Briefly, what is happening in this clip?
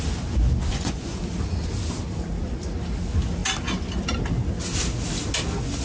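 Fingertip presses on a train seat's armrest touch-button control panel: a few sharp clicks.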